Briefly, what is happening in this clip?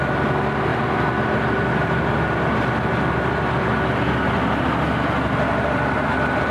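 Komatsu crawler bulldozer's diesel engine running steadily under way, heard close from the operator's seat.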